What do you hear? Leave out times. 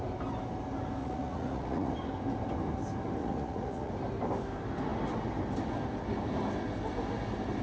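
JR E233-series electric commuter train running between stations, heard from inside the car: a steady rumble of wheels on rail under a faint, steady motor hum, with a few irregular knocks from the track.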